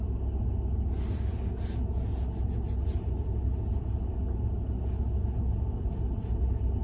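Steady low road-and-engine rumble inside a moving car.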